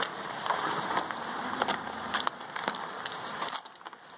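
A heavy plastic trash can loaded with leaves, brush and crushed asphalt being pushed across rough asphalt, its base scraping and grinding with a gritty crackle. It briefly goes quieter near the end.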